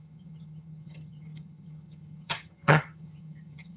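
Black electrical tape pulled off its roll in one short sharp rip, about two and a half seconds in, among light handling clicks.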